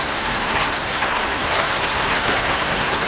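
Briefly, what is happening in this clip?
Steady heavy rain: a constant hiss of falling rain with close drops tapping sharply now and then.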